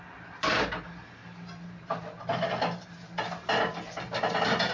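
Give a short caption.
Kitchen handling sounds.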